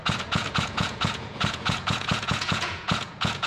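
Airsoft rifle firing a rapid string of semi-automatic shots, about four a second, each a short sharp crack.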